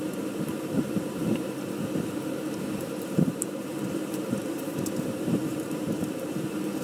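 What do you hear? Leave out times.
Steady low mechanical hum.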